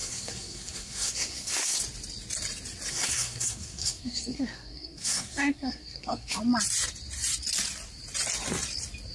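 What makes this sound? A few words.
corn stalks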